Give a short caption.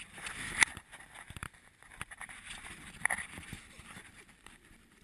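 Wind buffeting a handheld action camera's microphone as a low rumble, broken by handling knocks and a few sharper bumps as the camera is swung about.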